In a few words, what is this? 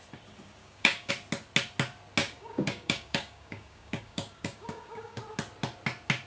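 pottery paddle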